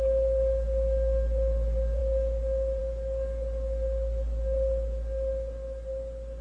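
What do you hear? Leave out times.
A steady pure ringing tone from the performance's soundtrack, gently pulsing, over a deep low hum.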